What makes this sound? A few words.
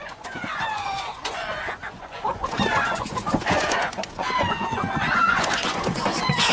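chicken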